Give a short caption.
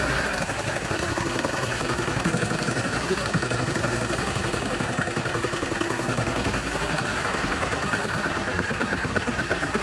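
Fishing boat's engine running steadily at low revs, with a fast, even pulsing beat.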